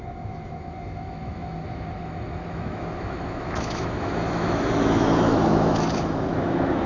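Chichibu Railway Deki 500-class electric locomotives running light in the distance on continuous welded rail, their sound slowly growing as they approach. A rushing noise swells to its loudest about five and a half seconds in, then eases a little, with two brief high crackles along the way.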